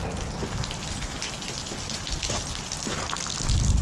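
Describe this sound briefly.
Continuous crackling and crunching of footsteps over loose, rotted wooden floor blocks and debris.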